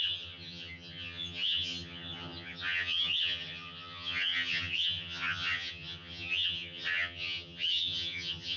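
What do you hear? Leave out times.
A mixed flock of feeding crows, mynas and pigeons calling.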